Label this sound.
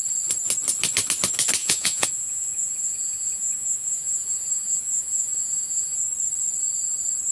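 insects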